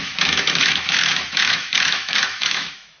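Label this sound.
impact wrench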